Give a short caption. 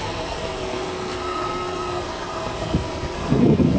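Subaru Impreza 1.5i-S's 1.5-litre flat-four boxer engine idling steadily, with the hood open.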